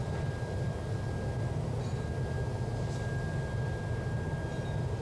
langenfeld, steel factory
industry hall - recording inside a factory for steel production of the company Schmees - here: general atmosphere
soundmap nrw/ sound in public spaces - in & outdoor nearfield recordings
Langenfeld, Germany, 22 July